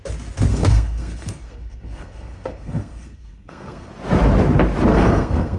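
Bedding being handled: a thump about half a second in, then a long rustling whoosh of a duvet being shaken out and spread over a bed, which cuts off abruptly near the end.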